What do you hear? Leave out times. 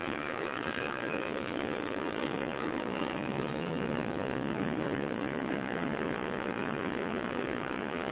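City street traffic: a steady wash of road noise from passing cars.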